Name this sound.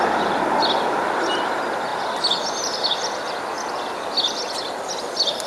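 birds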